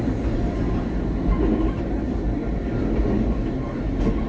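Electric rack-railway train of the Corcovado line running downhill, a steady rumble and rattle of the moving car.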